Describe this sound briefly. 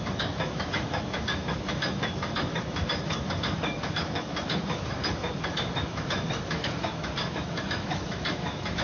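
Federal GWS266L 26-valve rotary bottle filler running: a steady mechanical clatter of rapid clicks over a low hum, with a hiss.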